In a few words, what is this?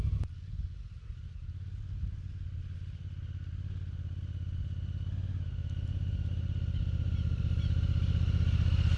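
motorcycle engine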